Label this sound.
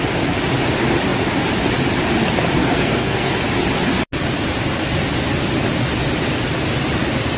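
ambient noise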